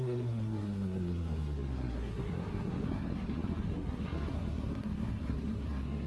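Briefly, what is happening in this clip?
Sport motorcycle engine slowing down.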